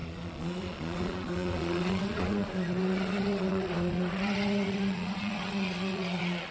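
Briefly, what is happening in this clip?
A sports car's engine revving up and held at high, steady revs as it climbs a steep muddy trials section under full throttle, its rear wheels spinning and slithering in the mud.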